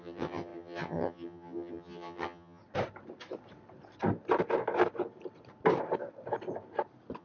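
Plastic UPS case being handled and its screws driven in with a hand screwdriver: irregular clicks, knocks and scrapes of the screwdriver and the case bumping on the desk.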